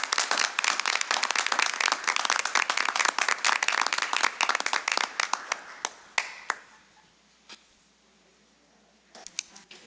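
A small audience applauding, the clapping dying away about five and a half to six and a half seconds in. One sharp click follows, then a few faint taps near the end.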